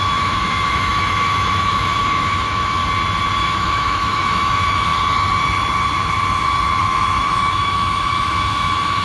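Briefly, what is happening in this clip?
Jet engines of a B-52 bomber, its eight TF33 turbofans, running steadily: a high steady whine over a constant rush, with no spool-up or let-down.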